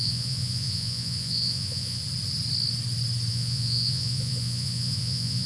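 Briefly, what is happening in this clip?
Crickets calling.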